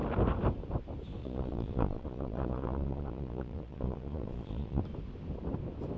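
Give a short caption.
Strong wind gusting and buffeting the microphone with a deep, rumbling noise.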